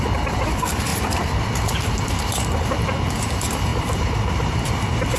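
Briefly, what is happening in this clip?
Backyard poultry clucking faintly.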